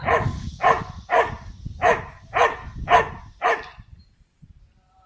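Small black-and-white dog barking over and over, short sharp barks about two a second, stopping about four seconds in.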